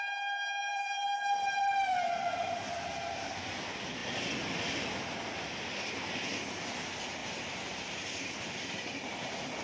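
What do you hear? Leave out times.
An Indian Railways express train runs through the station at speed.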